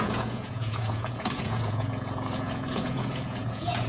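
Cassava leaves simmering in coconut milk in a stainless steel pot, bubbling over a low steady hum. A wooden spatula knocks against the pot a few times as the leaves are stirred.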